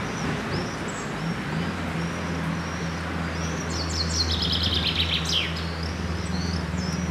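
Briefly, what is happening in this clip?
Wild birds singing and chirping.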